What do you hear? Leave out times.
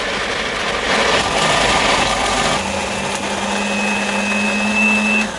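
Electric food grinder's motor running loud.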